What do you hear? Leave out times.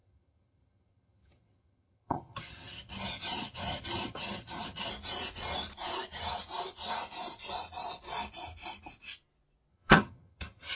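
Knife blade drawn back and forth across a diamond sharpening stone in a Hapstone T1 guided sharpener.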